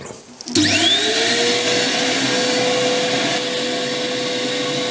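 Workshop dust extractor switched on with a click. Its motor spins up about a second in with a rising whine, then runs steadily with all the bleed holes in the baffle closed, pulling full suction through a CNC dust shoe so that the shoe's brushes are drawn inward.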